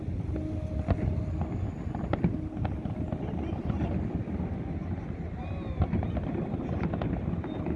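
Fireworks going off: many short, sharp bangs and crackles over a continuous low rumble.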